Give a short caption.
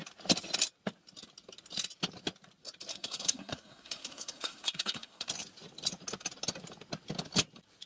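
Steel parts of a miniature-railway riding car clinking and knocking by hand as wheels, axles and suspension units are fitted to the frame, with many short irregular clicks and some handling rustle.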